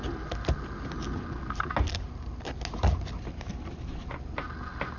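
Baseball cards in clear plastic sleeves being handled and shuffled by hand: soft plastic rustles and small clicks, with a few sharper taps around two and three seconds in.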